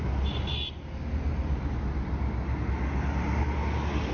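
Road traffic passing at a highway tunnel's mouth, with the tunnel's large jet ventilation fans running, making a steady low rumble. A truck goes by close near the end. A brief high-pitched toot sounds about half a second in.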